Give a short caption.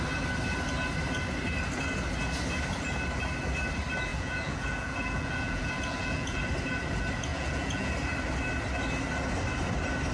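Metra diesel locomotive running past close by.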